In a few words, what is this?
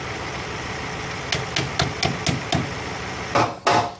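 hammer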